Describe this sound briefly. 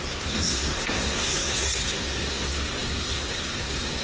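Motorised K'NEX roller coaster model running: a steady whir from its lift motors and chains, with scattered rattles and clicks as the cars roll over the plastic track.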